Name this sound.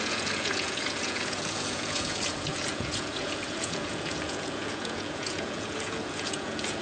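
frying egg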